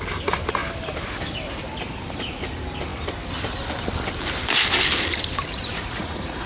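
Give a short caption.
Water sloshing at a pond's edge.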